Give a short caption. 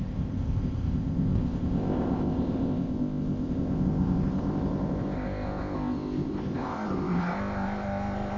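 Triumph Street Triple 675's inline three-cylinder engine running at highway speed, with wind noise.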